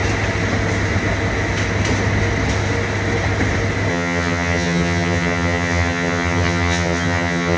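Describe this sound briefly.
Loud, steady din of warehouse conveyor and packing machinery, with a constant low hum and a couple of steady whining tones.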